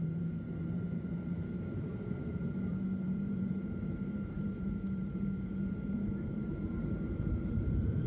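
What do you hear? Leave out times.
Boeing 737-800's CFM56-7B engines heard from inside the cabin while taxiing onto the runway.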